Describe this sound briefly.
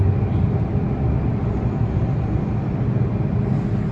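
MTR Tsuen Wan Line M-train running, a steady rumble of wheels on rail and traction equipment.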